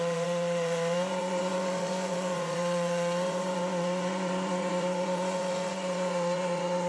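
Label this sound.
pole saw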